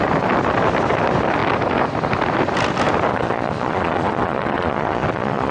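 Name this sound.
motorbike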